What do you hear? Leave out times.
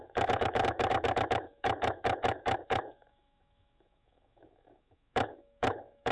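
Paintball marker firing.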